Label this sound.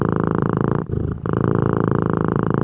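cat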